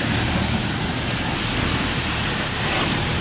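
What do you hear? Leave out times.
Self-serve car-wash pressure wand spraying water onto an engine bay: a steady hiss over a low hum.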